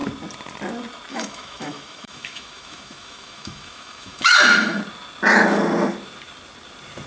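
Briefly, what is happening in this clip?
Three-week-old Wäller puppies play-fighting, giving small growls.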